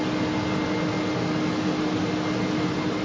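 Steady electrical hum, one constant low tone over an even hiss, unchanging throughout.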